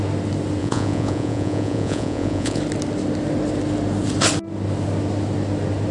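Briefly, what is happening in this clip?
Steady low electrical hum of a supermarket's refrigerated freezer cases and store machinery.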